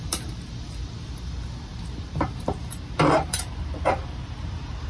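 Spoon and knife clicking and scraping on a plastic cutting board and glass bowl as grill-roasted eggplant flesh is scooped from its skin: a few scattered light clicks and knocks, the loudest just after three seconds in, over a steady low hum.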